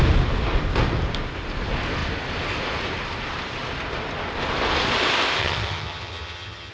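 Industrial demolition charges detonating: one sharp blast, two more cracks about a second later, then a long rumble that swells again around four and a half seconds in and fades toward the end.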